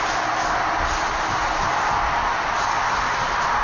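Steady hiss of room noise, even throughout, with no distinct knocks or strokes standing out.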